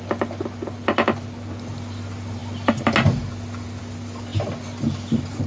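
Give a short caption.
Light, irregular taps and clicks of a paintbrush working on watercolour paper taped to a board.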